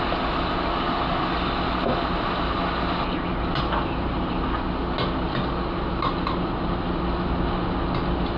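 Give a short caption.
A fork clinking against a stainless steel skillet as shrimp are stirred and turned in melted butter: about a dozen sharp, irregular taps.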